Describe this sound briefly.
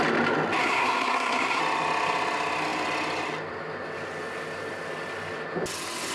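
A tool rasping against wood in long bouts.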